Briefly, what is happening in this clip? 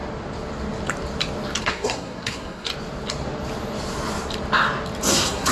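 Close-up eating sounds: chewing.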